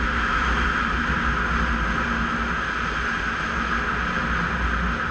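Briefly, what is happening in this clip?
Snowmobile engine and track running under way.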